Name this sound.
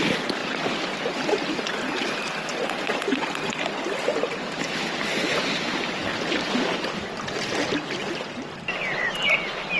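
water lapping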